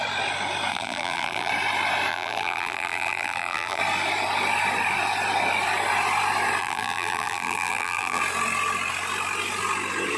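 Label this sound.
tractor engine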